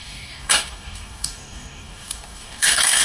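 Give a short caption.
A spoon clinking against a dish.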